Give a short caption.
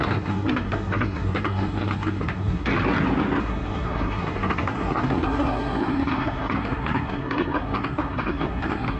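Fireworks going off in dense salvos: a continuous rapid crackle of many small bangs.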